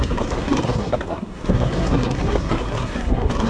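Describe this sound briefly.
Wind buffeting the camera's microphone over the tyre noise and chain and frame rattle of a Whyte E180RS electric mountain bike riding fast down a rough dirt singletrack.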